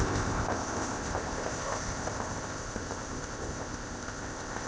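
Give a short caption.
A vehicle driving slowly on a gravel road, its tyres crunching and crackling over the stones along with the engine and cab rattles.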